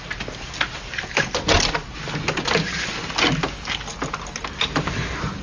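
An old-style front door being unlocked and opened by its knob: a string of short clicks and knocks from the lock, knob and latch, the loudest a little under one and a half seconds in.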